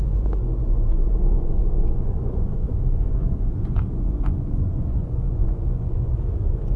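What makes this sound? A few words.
van engine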